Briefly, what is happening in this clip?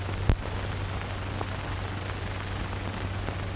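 Steady hiss and low hum of a worn 1930s film soundtrack, broken by a few sharp pops at irregular moments.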